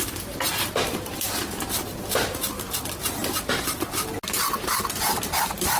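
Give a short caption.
Kitchen knife scraping the scales off small whole fish on a wooden chopping board.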